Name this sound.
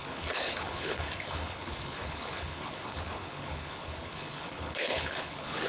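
water splash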